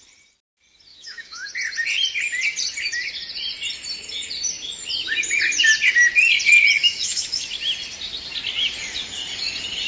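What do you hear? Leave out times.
Several songbirds singing at once: quick trills and many short chirps that sweep up and down in pitch.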